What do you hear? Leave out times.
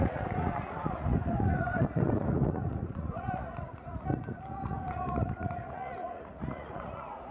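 Shouting voices during open play at an outdoor football match, heard pitchside.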